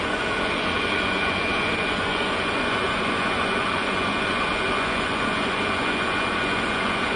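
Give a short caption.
Steady flight-deck noise of a Fokker 100 in flight: an even rush of air and jet-engine noise with several constant whining tones, the clearest a thin high whine.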